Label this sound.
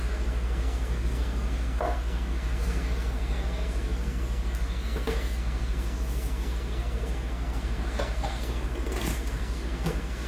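metal tin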